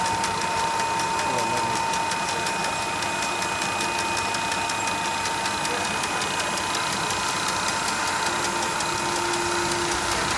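Chocolate enrobing machine running: a steady whir of motors and fans with a fast, even ticking and a constant high hum.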